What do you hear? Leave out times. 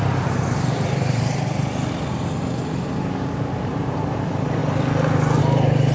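Motor vehicles passing on a road over a steady low engine hum.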